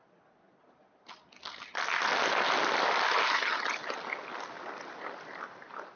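Audience applauding: a few single claps about a second in, swelling to full applause, then thinning out to scattered last claps near the end.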